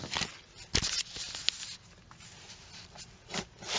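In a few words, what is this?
cordless drill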